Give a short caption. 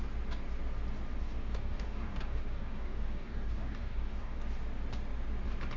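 Egg rolls deep-frying in hot oil: a steady sizzle with scattered light crackles and ticks, over a low steady hum.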